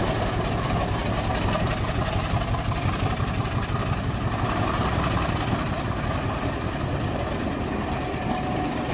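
Class 50 diesel locomotive's English Electric V16 engine working as it hauls its train away, with the coaches rolling past close by, a continuous heavy rumble with a steady high whine over it.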